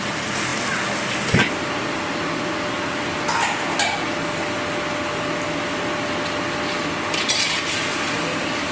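Steady background noise of a commercial kitchen, with a sharp knock about one and a half seconds in and a few light metal clinks of a ladle against pan and plate around three and a half and seven and a half seconds in.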